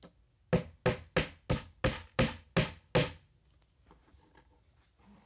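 Hammer driving small nails into a wooden beehive frame: two light taps, then eight sharp strikes at about three a second, then it stops a little past halfway.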